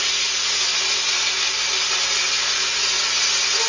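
Strips of raw bacon frying in a hot pan, a steady sizzle.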